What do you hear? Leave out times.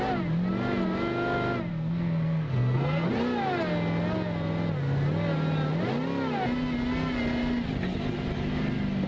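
Engine of a hydraulic-drive rock crawler buggy, revving up and down again and again as it climbs a muddy, snowy trail.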